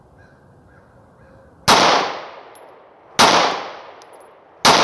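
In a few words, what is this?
pistol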